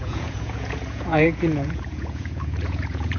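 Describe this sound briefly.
Water splashing as a person wades in a shallow river hauling in a cast net, over a steady low hum.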